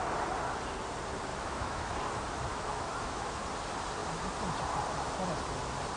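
Steady rustling hiss of wind, even throughout with no distinct knocks or clicks.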